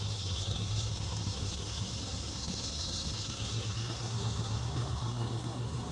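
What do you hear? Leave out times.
Outdoor background sound.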